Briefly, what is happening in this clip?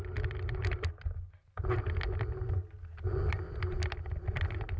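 Beaster BS11 electric scooter riding over sand.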